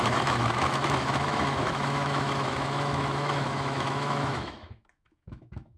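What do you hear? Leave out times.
Countertop blender running, crushing ice with frozen apple juice concentrate into a slush. After a knock or two.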